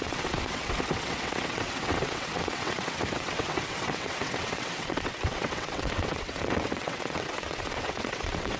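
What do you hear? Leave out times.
Heavy rain falling and pattering on a surface, a dense, steady patter of countless drops.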